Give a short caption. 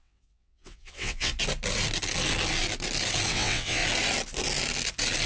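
Velcro hook-and-loop strips being peeled off a Velcro board.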